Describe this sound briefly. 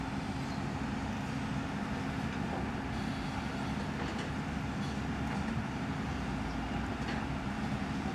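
Hydraulic excavator's diesel engine running steadily, an even hum that holds the same pitch throughout.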